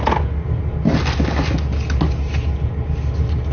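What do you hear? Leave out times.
A few light knocks and taps as small boxed and plastic items are handled and set down on a tabletop.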